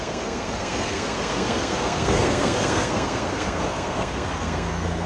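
Gallatin River whitewater rushing steadily around the raft, with a louder splash of a wave about two seconds in. A low steady rumble joins near the end.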